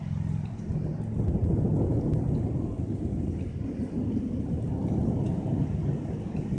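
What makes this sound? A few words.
rain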